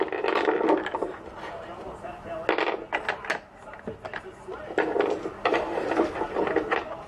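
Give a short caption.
Wooden toy pizza toppings clicking and clacking together in irregular bursts as they are handled, with a child's voice murmuring among them.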